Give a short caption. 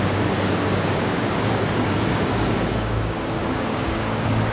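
Steady, loud rushing of flowing water.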